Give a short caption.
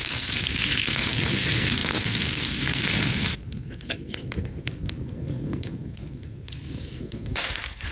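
Campfire crackling, with frequent sharp pops over a steady hiss.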